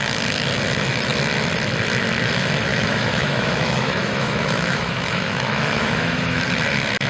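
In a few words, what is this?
dirt bike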